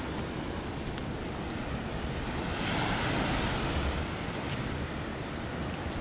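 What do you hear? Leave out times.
Sea surf breaking and washing up a beach, a steady wash with two waves swelling into a louder, hissing rush.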